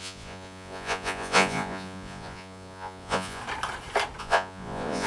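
A few scattered light knocks and clicks, irregularly spaced, over quiet indoor room tone.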